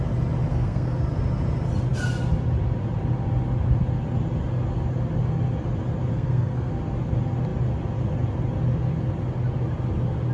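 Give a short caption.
Sydney Trains Waratah Series 2 (B set) electric train standing with a steady low hum.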